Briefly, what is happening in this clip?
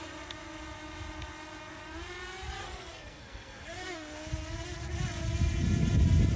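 DJI Mini 2 drone's propellers humming in a steady whine.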